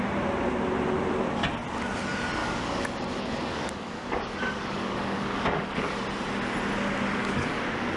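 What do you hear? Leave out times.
Heavy diesel dump truck engines running, a steady low drone over a rumble of traffic, with several sharp knocks scattered through it.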